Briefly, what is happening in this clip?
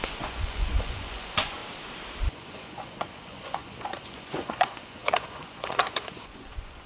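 Wooden boards and poles knocking and clattering as they are handled and fitted: irregular sharp knocks.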